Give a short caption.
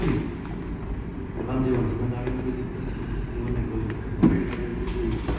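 Indistinct background talking by other people, over a low steady hum, with a few short, sharp clicks or knocks.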